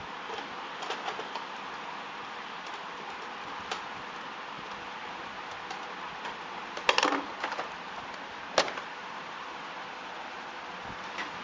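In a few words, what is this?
printer parts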